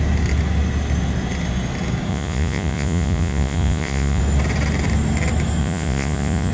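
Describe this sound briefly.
Cessna 208 Caravan's PT6A turboprop engine and propeller heard from inside the cabin while the aircraft moves on the ground: a steady low drone with a high turbine whine.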